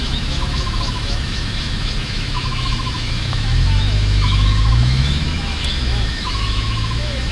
Small countryside, Birds sound, Cicada cry, traffic sound
7 August 2017, 17:37